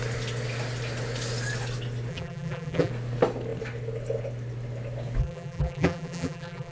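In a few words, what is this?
water tap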